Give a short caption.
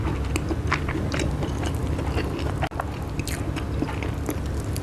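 Close-up chewing and biting of crispy KFC Double Down fried chicken, with scattered crunchy crackles from the breading all through.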